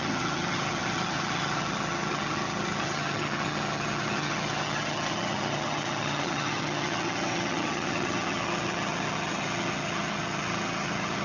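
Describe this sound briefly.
The 12 hp Briggs & Stratton engine of a 1987 Simplicity SunRunner lawn tractor running steadily.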